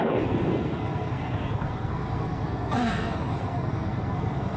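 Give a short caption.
Motorcycle engine running steadily with a low rumble.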